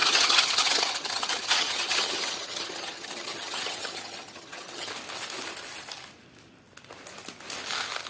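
A clear plastic bag crinkling as corn flakes are shaken out of it, with the light rattle of the flakes dropping into a plastic tub on a kitchen scale. It goes quiet about six seconds in, then there is a little more rustling before it stops again.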